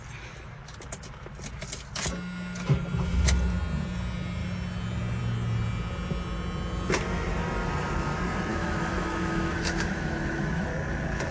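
A few sharp clicks about one and a half to three seconds in, then a steady mechanical hum inside the 1977 Cadillac Eldorado's cabin, with more clicks later.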